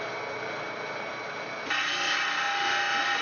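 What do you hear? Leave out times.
A belt sander grinding solid aluminium dock parts held against the belt. The sound comes in four short clips that change abruptly, each a steady hissing grind, with a faint low hum before the first and after the last.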